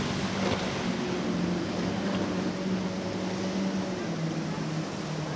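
Triple outboard motors on a Yellowfin center-console boat running under way: a steady engine drone over the rush of wake and spray. The engine note drops a little about three-quarters of the way through.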